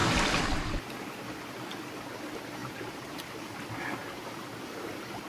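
Rushing stream water, loud and close, cuts off abruptly about half a second in. A faint steady hiss with a few light ticks is left.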